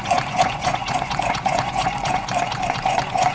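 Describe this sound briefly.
Homemade tin-can Stirling engines running on tealight candles: a fast, steady clatter of many quick, even strokes.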